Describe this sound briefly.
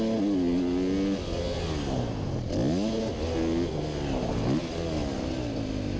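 125cc motocross bike's engine being ridden hard, revving up and shifting over and over: the pitch climbs through each gear and drops when the throttle shuts off. A steady low wind rumble runs underneath.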